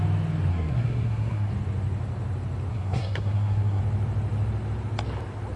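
Steady low hum and rumble, with short sharp sounds about three seconds in and again about five seconds in.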